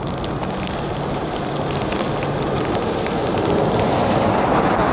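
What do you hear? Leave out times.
Vehicles passing on a snow-covered city street: engine hum and tyre noise on the slushy road.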